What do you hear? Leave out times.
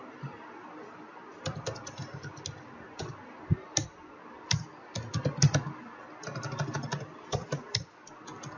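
Typing on a computer keyboard: irregular key clicks in quick runs, with short pauses between them.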